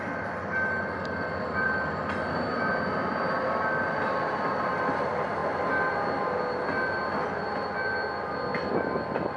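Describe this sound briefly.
GM GT22CW-2 diesel-electric locomotive, with its EMD 645 twelve-cylinder two-stroke diesel, rumbling past while hauling passenger coaches; the wheels clack over rail joints, with some squeal. A steady repeating beep, a level-crossing warning signal, sounds throughout.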